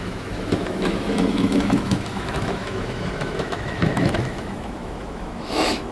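Model diesel locomotive running on the layout's track: a quiet motor under a scatter of irregular clicks and rattles from the wheels over rail joints and points. A short hiss comes near the end.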